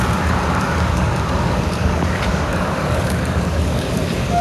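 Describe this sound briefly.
Steady rumbling road noise of a bicycle rolling along asphalt on its rear wheel alone, the front wheel removed.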